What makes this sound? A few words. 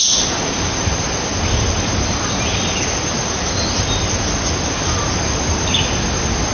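bird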